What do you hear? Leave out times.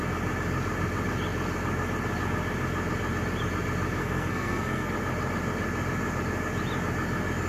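2004 Chevrolet Trailblazer's exhaust at idle, heard close to the tailpipe: a steady, even low engine drone.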